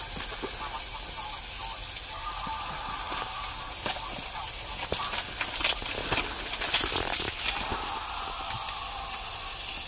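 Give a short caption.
Burbot chunks frying in butter in a frying pan: a steady sizzle with scattered crackles and pops.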